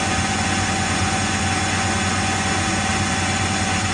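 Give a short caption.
Miele front-loading washing machine running its drum at a steady speed: a constant motor whine over a low, even rumble, with no change in pitch or level.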